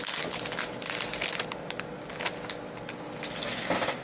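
Plastic wrapper of a pack of trading cards crinkling and tearing as it is opened, dense crackling for about the first second and a half, then a few scattered crackles and one more brief rustle near the end.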